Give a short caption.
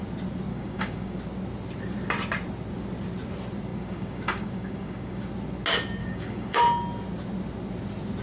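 Utensil scraping thick cookie-bar dough out of a stainless steel mixing bowl, with a few faint scrapes and clicks.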